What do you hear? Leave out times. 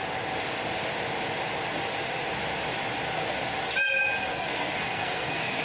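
Diesel engine of a KiHa 40 railcar, an N-DMF13HZI, heard from inside the car.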